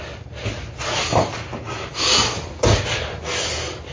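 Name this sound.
breathing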